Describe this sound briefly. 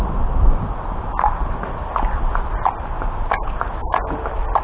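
A thoroughbred horse's hooves clip-clopping on a tarmac road at a walk.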